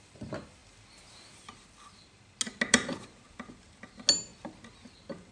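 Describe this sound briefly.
Small steel engine parts being handled and fitted by hand: scattered clicks, light knocks and scraping of metal on metal, with a few sharper taps late on, one of which rings briefly.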